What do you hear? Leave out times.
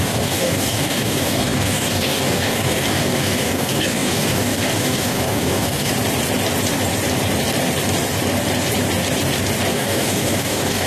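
Heavy rain falling steadily, an even hiss of countless drops.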